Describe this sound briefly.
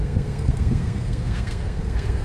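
Steady low outdoor rumble, with a few faint light clicks.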